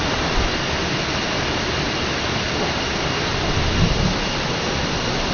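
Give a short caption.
Waterfall pouring into its plunge pool: a steady, even rush of falling water with no breaks.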